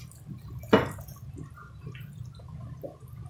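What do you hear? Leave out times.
Pieces of roasted chicken going into a steel pot of boiling meat broth.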